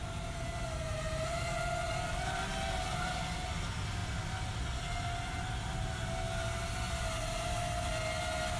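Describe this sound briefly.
Small hobby quadcopter's motors and propellers whining in flight, the pitch wavering up and down as the throttle changes.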